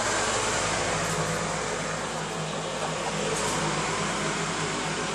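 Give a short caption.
A steady low machine hum under a constant rush of noise, unchanging throughout.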